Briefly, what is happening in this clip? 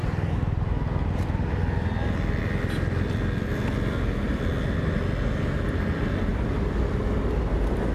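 Steady low rumble of motor vehicles, with road traffic noise.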